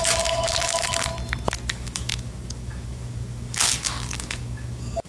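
Crinkling and crackling of crinkly material as a dog paws and mouths at it: a dense run of crackles over the first second and a half, then scattered crackles with one louder crackle near four seconds in. A steady high tone sounds alongside the first crackles, and the sound cuts off sharply just before the end.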